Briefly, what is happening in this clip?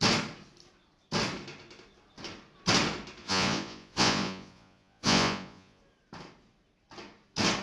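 Heavy kitchen knife chopping grilled rats, bones included, on a thick round wooden chopping block.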